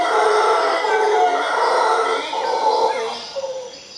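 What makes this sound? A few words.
howler monkey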